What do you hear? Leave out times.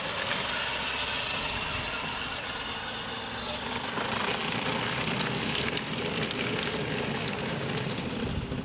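Children's battery-powered ride-on ATV driving along a paved path towing a plastic wagon: its electric motor whines and its plastic wheels roll.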